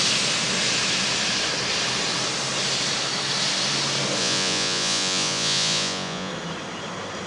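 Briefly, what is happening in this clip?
Narrow-gauge steam locomotive of the Pinzgauer Lokalbahn.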